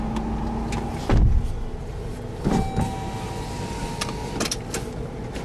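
Cabin sounds of a 2011 Jeep Grand Cherokee: a low engine hum, then a heavy low thump about a second in, the loudest sound. Then come clicks and a steady electric whine lasting about a second and a half, with more clicks as it stops.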